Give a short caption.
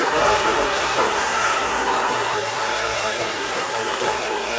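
A car engine held at high revs through a burnout, tyres spinning.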